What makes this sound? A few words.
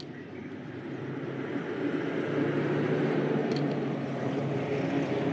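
vehicle engine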